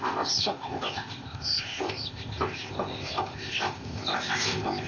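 Chicken chick peeping: a run of short, high-pitched, falling cheeps, several a second, with some lower clucking calls among them.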